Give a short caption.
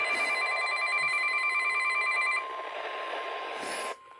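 Emergency Alert System tones over a radio with static.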